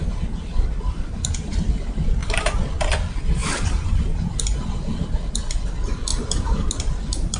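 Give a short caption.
Irregular computer keyboard and mouse clicks close by, over children's voices from outdoors as they play a chasing game.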